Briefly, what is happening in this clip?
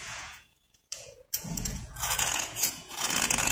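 A slate pencil being scraped with a small blade: runs of dry scraping strokes with brief pauses between them as the outer layer comes off in flakes.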